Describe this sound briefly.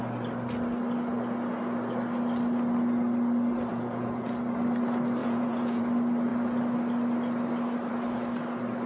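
Rotary carpet-cleaning machine running steadily, its electric motor giving a constant low hum while the spinning pad scrubs across the carpet pile.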